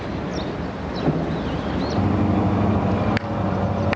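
Small birds chirping in quick, falling calls, then about halfway a steady low engine hum sets in and carries on, typical of a boat's engine idling. Two sharp clicks come near the end.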